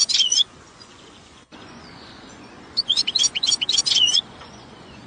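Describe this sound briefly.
Goldfinch calling.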